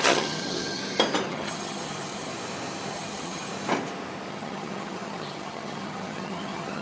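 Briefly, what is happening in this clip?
Foundry casting-line machinery over a steady hum.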